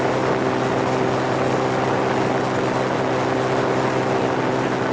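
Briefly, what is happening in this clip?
Engine and propeller of a single-engine light airplane droning steadily, heard from inside the cabin.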